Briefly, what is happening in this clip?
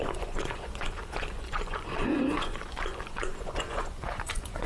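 Close-miked chewing of tteokbokki rice cakes and flat glass noodles: a run of wet mouth clicks and smacks.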